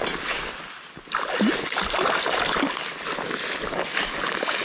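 A hooked trout splashing at the surface close to the bank as it is played in: irregular sloshes and splashes starting about a second in, after a softer rush of water.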